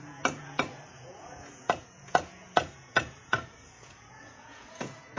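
Mallet tapping a lightweight AAC (Hebel) block to bed it into the wall: a run of sharp knocks, three in quick succession, then five more after a short pause, and two more near the end.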